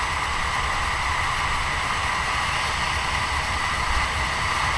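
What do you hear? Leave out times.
Wind buffeting the microphone and tyres rolling on asphalt as a mountain bike coasts fast downhill: a steady rush with a heavy low rumble that swells and eases.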